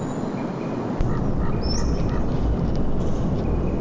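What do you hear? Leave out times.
Woodland ambience at dusk: a steady background rush.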